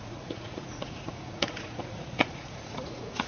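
Pendulum tower clock movement ticking: a string of sharp clicks at uneven intervals from its escapement and gear train, the loudest a little under one and a half seconds in and again a moment later.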